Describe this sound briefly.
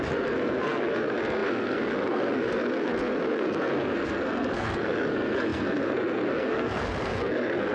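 Dense, steady noise of a very large crowd cheering and shouting.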